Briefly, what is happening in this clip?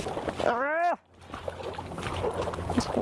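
Garbage truck engine running in a slushy street.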